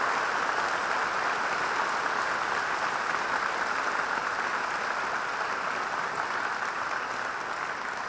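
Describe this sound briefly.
A large audience applauding steadily.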